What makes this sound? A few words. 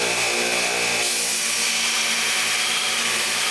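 belt grinder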